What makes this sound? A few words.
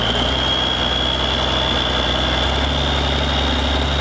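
tractor engine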